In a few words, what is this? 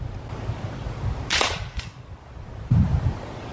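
air rifle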